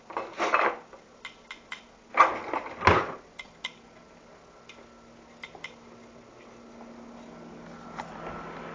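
Metal kitchen utensils clinking and clattering as grill tongs are pulled out of a drawer, with a couple of louder knocks about two and a half seconds in, then only a few faint ticks.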